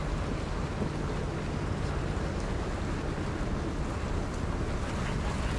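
Steady outdoor background noise with a low rumble, even throughout, with no distinct events standing out.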